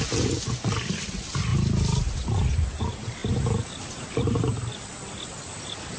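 Lions growling and snarling in a squabble over a carcass as a young male pulls rank on the lionesses feeding there: a run of about five short, low, rough growls that stop about four and a half seconds in.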